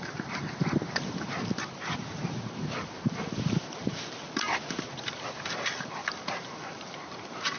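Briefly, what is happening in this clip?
A Rottweiler making low growls and grunts as it plays with a toy ball, with scattered sharp clicks and knocks.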